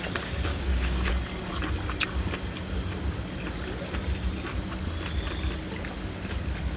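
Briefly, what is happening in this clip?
Steady, high-pitched insect drone running without a break, with a few small faint clicks scattered through it.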